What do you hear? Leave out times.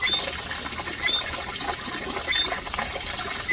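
Many garden birds chirping and twittering together in a dense chorus.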